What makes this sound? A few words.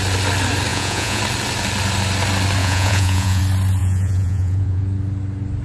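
chainsaw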